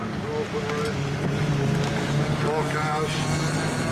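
Engines of two small autograss racing hatchbacks running hard as they race and slide through a dirt-track bend, with a public-address commentary voice over them.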